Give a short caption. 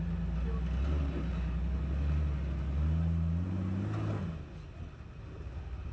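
Jeep Wrangler LJ rock crawler's engine revving hard in repeated bursts of throttle as it works up a steep rock ledge under load.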